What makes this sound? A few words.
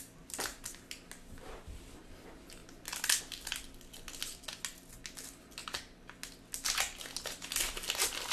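card pack wrapper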